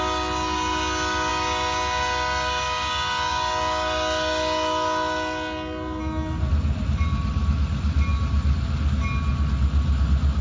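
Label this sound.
train horn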